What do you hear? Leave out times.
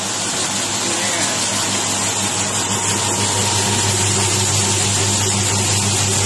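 Electric vertical feed mixer running with a steady motor hum.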